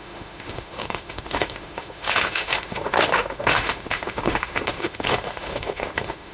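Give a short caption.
Thin plastic parts bags crinkling and rustling in irregular bursts as they are handled.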